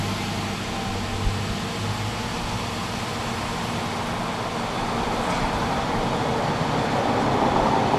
Stafford, Brisbane, Filling up with Petrol.
filling car from petrol pump, other cars coming and going, traffic driving past.
Kedron QLD, Australia, 9 July